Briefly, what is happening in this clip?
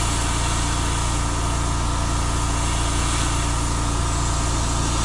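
Airbrush hissing as it sprays paint at around 20 PSI, in several long passes broken by short pauses where the hiss stops, over a steady low hum.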